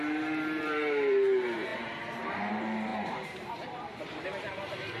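Cattle mooing: two long moos overlap in the first two seconds, the higher one loudest and falling in pitch as it ends, then a shorter, lower moo follows about halfway through.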